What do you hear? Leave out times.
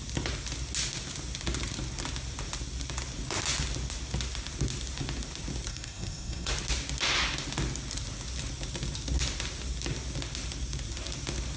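Wood fire burning in an open fireplace, crackling irregularly with scattered sharp pops.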